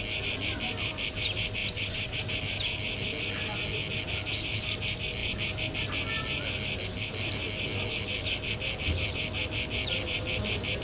Sound effects > Animals
250710 20h38 Gare Train - Grand-arbre - MKE600
Sennheiser MKE600 with stock windcover P48, no filter. Weather : Clear sky, little wind. Processing : Trimmed in Audacity.